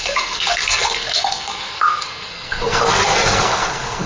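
Bathwater sounds: scattered drips and small splashes, then a louder rush of splashing water about three seconds in that fades away, as of someone getting out of a bath.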